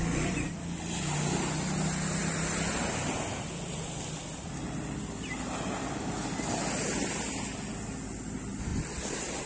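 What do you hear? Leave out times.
Small waves washing onto a sandy beach in repeated swells, with wind buffeting the microphone. A low steady drone runs underneath.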